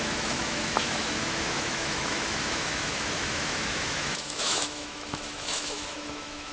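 A steady, even rushing noise for about five seconds, then quieter, with a few short crunches of a hiker's footsteps in dry fallen leaves.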